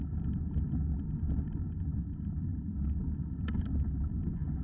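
Mountain bike rolling over a gravel track: a steady low rumble of tyres on gravel and wind on the camera microphone, with small rattling clicks from the bike and one sharper click about three and a half seconds in.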